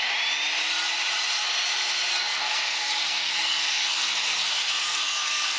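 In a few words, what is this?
circular saw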